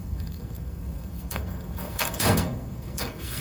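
Knocks and clatter of the dryer's front bulkhead panel being handled during disassembly. There are a few sharp knocks, with the loudest cluster about two seconds in, then a short scrape near the end.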